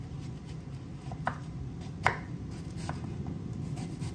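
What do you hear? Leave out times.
Kitchen knife chopping an onion on a wooden cutting board: sharp, irregular knocks of the blade on the board over a steady low hum.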